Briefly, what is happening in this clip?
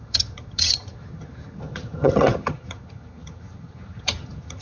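Hand ratchet on a spark plug socket and extensions clicking in short runs, with metal clinks and knocks from the tools, while old spark plugs are being loosened.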